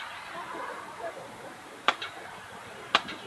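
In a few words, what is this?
clicks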